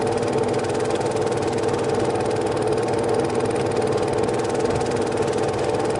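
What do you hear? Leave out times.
Cine film projector running steadily, its motor and film-pulldown mechanism making a constant whirring clatter.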